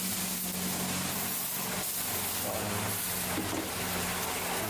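Steady low motor hum under a constant broad hiss; the hum eases off about one and a half seconds in.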